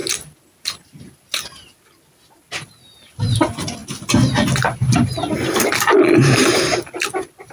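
Mouth sounds of someone eating: sparse, sharp smacks and clicks of chewing, growing denser after a few seconds, with a short laugh about six seconds in.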